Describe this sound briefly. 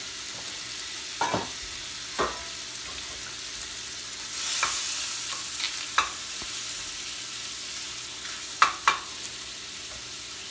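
Raw shell-on shrimp frying in melted butter in stainless steel pans.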